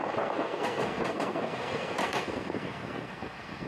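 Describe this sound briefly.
Taiwan Railways EMU800 electric commuter train pulling away past the platform. Its traction motors whine in tones that rise in pitch as it picks up speed, and the wheels clack sharply over the rail joints.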